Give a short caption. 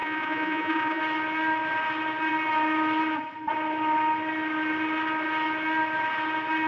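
Steam locomotive whistle sounding two long blasts with a brief break in between.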